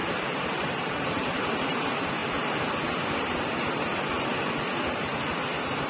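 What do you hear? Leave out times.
Rain pouring steadily, a dense, even hiss with no thunder or separate drops standing out.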